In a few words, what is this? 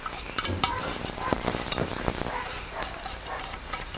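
hand tool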